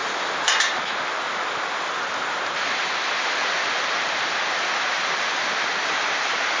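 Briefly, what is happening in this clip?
Steady loud rushing of river water in the gorge below the bungee bridge.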